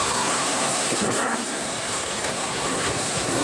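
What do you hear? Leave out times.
Skis sliding over packed snow, a steady rushing hiss, mixed with wind buffeting the microphone of a camera carried downhill by a skier.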